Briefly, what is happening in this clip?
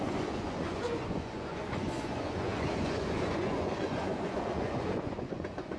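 A fast freight train of crude oil tank cars rolling past: a steady, loud rumble and rattle of steel wheels on rail, with repeated clicks and clacks as the wheels pass over the track.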